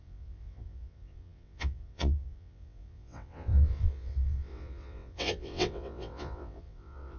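Scattered sharp clicks and knocks of small objects being handled, with dull low bumps about halfway through and a quick run of clicks soon after.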